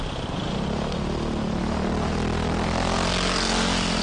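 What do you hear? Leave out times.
City road traffic heard from among moving vehicles: cars and motorcycles running close by under a heavy low rumble.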